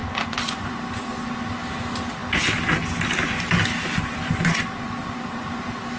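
Small plastic LEGO pieces clicking and rattling as they are handled, with a busier run of sharper clicks from about two and a half to four and a half seconds in.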